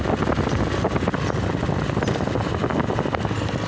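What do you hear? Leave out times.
Motorcycle engine running steadily while riding at about 37 km/h, with wind rushing over the microphone.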